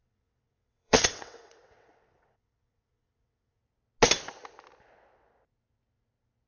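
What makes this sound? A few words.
rifle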